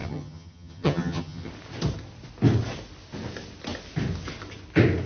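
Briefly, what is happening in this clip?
Scuffle: an irregular series of heavy thumps and bangs as bodies knock about.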